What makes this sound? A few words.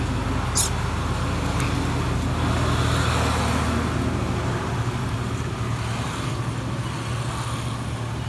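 vehicle engine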